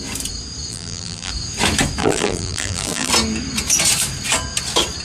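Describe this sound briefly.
Irregular sharp metal knocks, clunks and scrapes as an exhaust manifold with its catalytic converter pipe is worked loose and lowered out from under the car.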